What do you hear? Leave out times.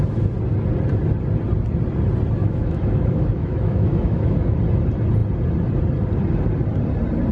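Steady drone of jet engines and rushing air heard inside an airliner cabin in flight.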